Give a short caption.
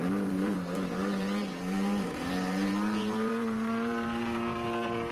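Radio-controlled model airplane's motor and propeller whining.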